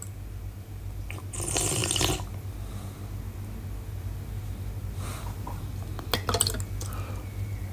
Sound effects > Human sounds and actions
slurp water
drinking water from spoon
slurp, slurping, soup, spoon, water